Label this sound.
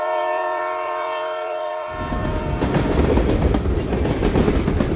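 train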